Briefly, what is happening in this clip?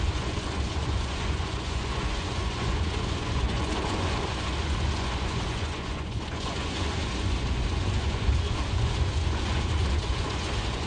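Heavy rain pelting a car's roof and windshield, heard from inside the cabin as a dense, steady hiss with a deep rumble underneath.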